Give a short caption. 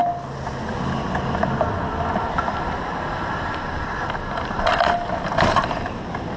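Electric utility bicycle riding over asphalt, heard from its handlebars: a steady rumble of tyres and wind.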